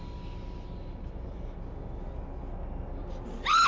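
A low steady drone with a thin high tone that fades out about a second in; near the end a short, loud, high-pitched human scream cuts across it.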